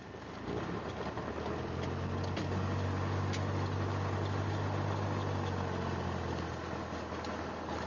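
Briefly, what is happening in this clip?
Cessna 172's piston engine and propeller heard from inside the cabin.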